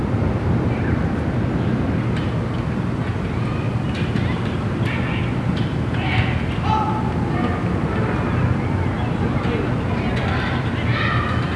Bolton Hill, Baltimore, MD, USA - football game in park
recorded at far corner of park where a football game and children on the playground could be heard.